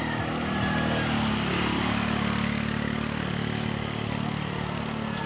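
Small motor scooter engine running close by as the scooter passes, a steady engine hum that grows louder about half a second in and then holds.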